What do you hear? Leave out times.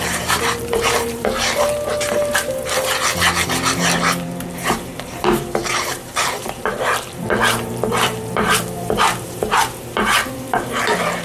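A wooden spatula stirring and scraping a thick spicy butter and hot pepper paste sauce around a nonstick frying pan, in many quick, irregular strokes. The sauce sizzles over the heat.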